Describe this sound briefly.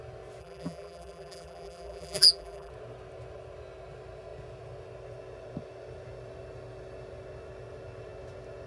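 A steady machine hum runs throughout, with scattered short handling knocks and rustles.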